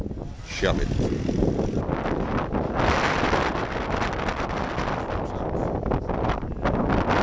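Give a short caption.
Storm wind buffeting a phone's microphone in gusts, with rain.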